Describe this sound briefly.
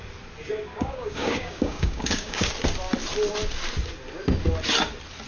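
A cardboard trading-card box being handled: a run of irregular taps, scrapes and knocks as it is picked up and turned over.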